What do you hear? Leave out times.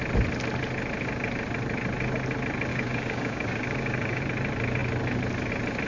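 Engine of a Mitsubishi 4x4 running steadily as it crawls through snow and muddy ruts.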